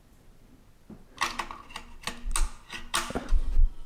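Two AA NiMH cells being pushed into the spring-loaded slots of a Nitecore UMS4 battery charger: a run of sharp clicks and knocks, plastic and metal, with a few dull thuds on the table, starting about a second in and loudest in the second half.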